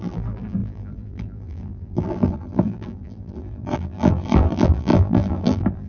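Kitchen knife chopping an onion on a plastic cutting board: a few scattered cuts at first, then a quicker run of chops, about four a second, in the second half.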